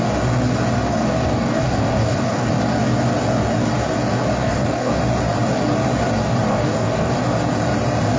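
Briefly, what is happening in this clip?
Kerosene pressure stove (primus stove) burner burning with a steady, even rushing noise that does not change.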